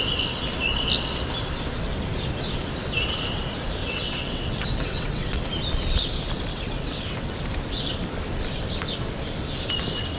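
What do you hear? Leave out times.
Small birds chirping and singing in short, repeated calls and trills throughout, over a steady low rumble of outdoor background noise.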